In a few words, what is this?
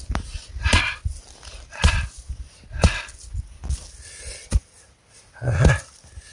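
mattock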